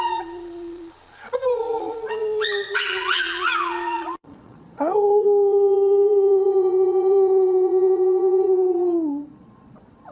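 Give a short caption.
Puppies howling. A small golden-tan puppy gives three howls, each starting high and sliding down.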